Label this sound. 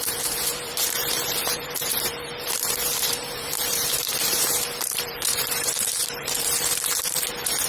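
sandpaper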